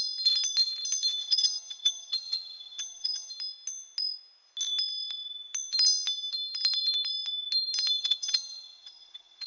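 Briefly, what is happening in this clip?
Wind chimes tinkling: several high, clear tones struck again and again, ringing on and overlapping.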